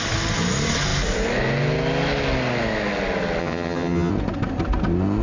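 Car engine running and being revved: its note rises and then falls back about one and a half to two and a half seconds in. It swells again with a few sharp clicks near the end.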